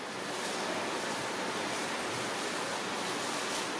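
Steady, even hiss of static-like noise filling the sound track, swelling up over the first half second after a brief dropout in the audio, with no speech in it.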